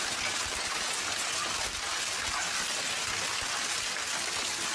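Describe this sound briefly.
Industrial twin-shaft shredder's hook blades tearing wooden planks apart: a dense, continuous crackling of snapping and splintering wood.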